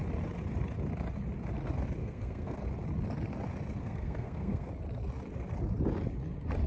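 Wind buffeting the microphone outdoors, a low uneven rumble that rises and falls, with a faint click about six and a half seconds in.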